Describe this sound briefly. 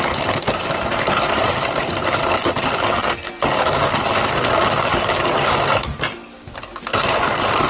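Coffee grinder grinding roasted coffee beans.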